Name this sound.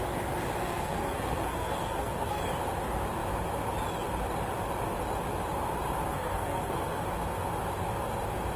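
background noise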